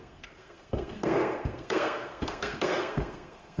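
Footsteps climbing bare wooden stairs: a run of hollow footfalls and thuds on the treads, several a second, starting about a second in.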